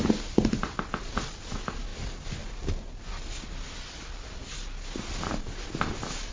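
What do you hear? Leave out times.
Massage through clothing.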